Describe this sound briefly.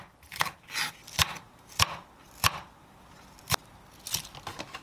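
Kitchen knife chopping green onions and cabbage on a wooden cutting board.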